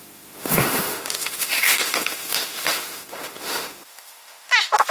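A paper instruction booklet being opened and unfolded by hand, crinkling and rustling, then two short high-pitched calls near the end.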